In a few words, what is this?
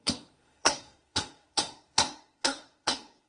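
casino chips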